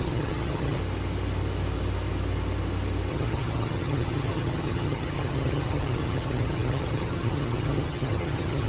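Steady low hum with a faint hiss over it.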